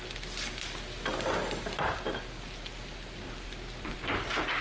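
Kitchen clatter of metal cookware and utensils: scattered knocks and clinks from about a second in, the sharpest clank at about two seconds and a few more near the end, over faint sizzling from potatoes and onions frying in a skillet.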